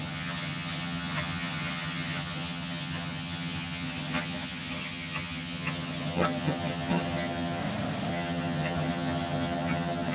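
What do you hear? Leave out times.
Honey syrup with rose buds bubbling in a nonstick frying pan while it is stirred with a wooden spatula, which clicks against the pan a few times.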